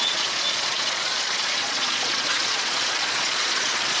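Hot oil in a wok sizzling steadily as food deep-fries, an even hiss with faint crackles.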